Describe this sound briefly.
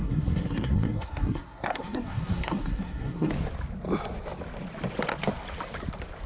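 Water sloshing against a fishing kayak's hull, with wind buffeting the microphone as a steady low rumble.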